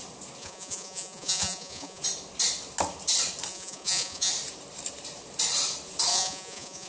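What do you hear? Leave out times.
Sharp, irregular knocks and clicks of a cleaver and long fingernails against a thick wooden chopping board as garlic cloves are broken off the bulb and peeled.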